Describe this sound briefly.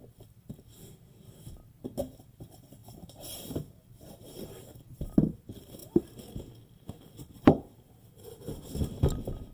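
A cardboard case and shrink-wrapped 2021 Bowman jumbo boxes being handled and stacked on a table: scrapes, knocks and thuds as boxes are set down.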